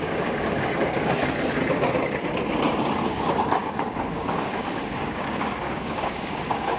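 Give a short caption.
Heavy rain hissing on paving, with a hand trolley loaded with stacked crates rattling and clattering over brick pavers as it is pushed close past.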